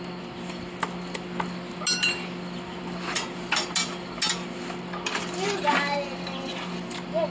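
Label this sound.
metal tongs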